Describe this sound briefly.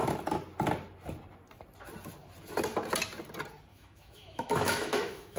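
Hard plastic car dashboard trim being pried loose and handled: irregular clicks, knocks and rattles of plastic panels and a metal pry tool.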